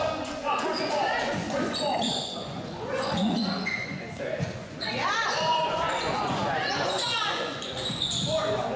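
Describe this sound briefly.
A basketball being dribbled on a hardwood gym floor while players and spectators talk and call out, all echoing in a large gymnasium.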